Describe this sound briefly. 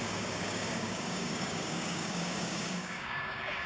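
Twin-engine jet airliners running on the ground.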